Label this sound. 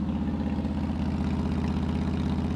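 motorcycle engine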